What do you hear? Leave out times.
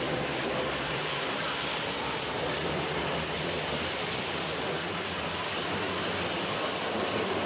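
Class 334 electric multiple unit running past close by: a loud, steady noise of wheels on rail and the train's passing coaches.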